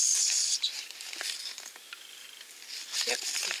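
Folded glossy paper leaflet rustling and crinkling as it is unfolded and handled: a burst of rustling in the first second, then softer handling noises and a few light clicks near the end.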